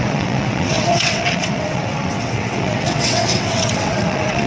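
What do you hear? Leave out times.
Steady background noise in a busy indoor office, with a few sharp clicks and taps.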